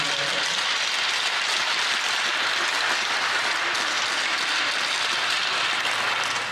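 Crowd applauding steadily, dying down near the end.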